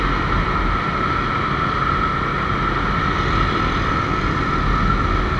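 Steady motorbike running noise heard from a moving scooter, engine and road noise mixed with the hum of surrounding scooter traffic, without sudden events.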